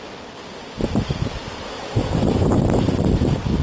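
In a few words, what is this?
wind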